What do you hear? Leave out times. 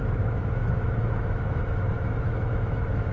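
Moto Guzzi V7's air-cooled transverse V-twin running steadily at an even road speed on a downhill ride, heard from the rider's seat.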